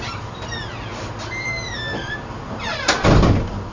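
A few short squeaks that fall in pitch, then a single loud thump a little after three seconds in.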